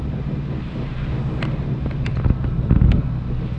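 Steady low hum of a Boeing 737's jet engines heard from inside the passenger cabin, with a few sharp clicks and a heavier low thump about three seconds in.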